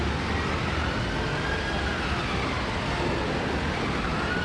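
Double-decker bus running amid street traffic: a steady low engine rumble and road noise, with a faint whine that wavers in pitch and rises near the end.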